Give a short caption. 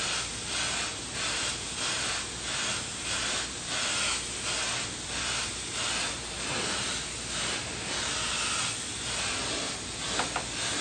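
Airbrush spraying, its air and paint hiss rising and falling in rapid, even pulses as the trigger is worked to mist transparent colour over a painted T-shirt.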